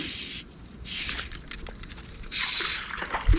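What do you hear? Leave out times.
Fly line being stripped in by hand through the rod guides.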